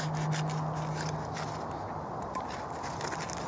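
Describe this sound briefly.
Gerber knife blade cutting and shaving bark off a split birch log: irregular sharp scrapes and cracks as the blade bites into and peels the bark, over a steady background hiss.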